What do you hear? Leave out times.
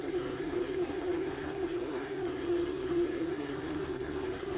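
ASV RC100 compact track loader at high, steady throttle driving its Erskine ES2410XL snowblower attachment while it blows snow: a loud, even machine drone with a steady pitch.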